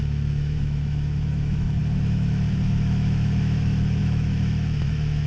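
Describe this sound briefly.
Suzuki SV-series V-twin motorcycle engine running steadily at road speed, heard from a camera on the bike, with wind rush.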